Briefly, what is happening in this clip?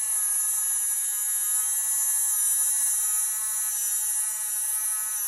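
Small USB-rechargeable rotary engraving tool running steadily as it cuts a curved carbon and balsa spar outline, a high whine over a hiss. Its pitch dips briefly a few times as it is pulled along.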